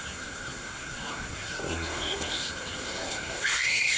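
Small birds chirping now and then over a faint steady high tone, with a louder hissing burst of noise starting about three and a half seconds in.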